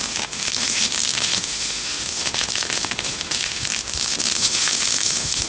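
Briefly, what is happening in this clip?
Water spraying from a garden hose onto grass and leafy plants: a steady high hiss with many small ticks as the spray hits the leaves.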